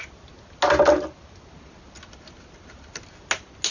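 Staples being pried out of a wooden speaker baffle board with a knife and staple puller: a series of sharp metal clicks and snaps, with a louder, longer rasp about half a second in.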